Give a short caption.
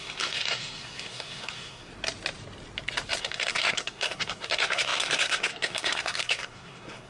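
Small sachets of vanilla sugar being torn open and crinkled, the sugar shaken out of them into a plastic mixing bowl, with crisp rustling and ticking that comes and goes.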